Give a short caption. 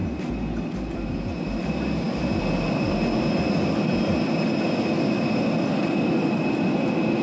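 Jet airliner noise.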